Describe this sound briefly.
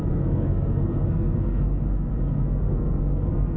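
Car driving at a steady pace: a constant low rumble of engine and tyre road noise, with a few faint ticks.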